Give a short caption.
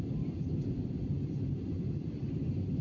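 Jet airliner cabin noise heard at a window seat: the steady, unchanging rush of engines and airflow, heavy in the low range.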